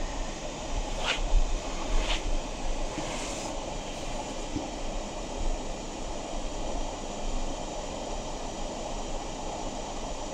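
Steady background room noise with a low hum, and two faint short ticks or scratches about a second and a half and two seconds in.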